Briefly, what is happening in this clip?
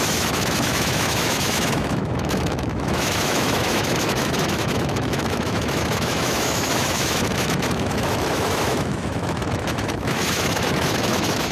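Loud, steady wind buffeting the microphone on a Ranger bass boat running at speed.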